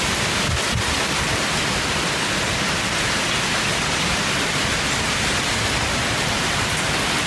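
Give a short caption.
Steady rain from Tropical Storm Irma falling on a shingle roof, lawn and trees, heard from under a porch roof.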